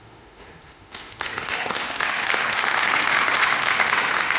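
Audience applauding, many hands clapping together, starting about a second in and holding steady.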